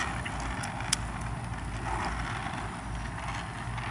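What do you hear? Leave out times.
Small wheels of a Ripstick caster board rolling on asphalt, a steady low rumble.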